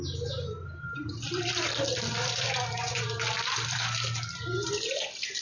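Water running steadily, starting about one and a half seconds in.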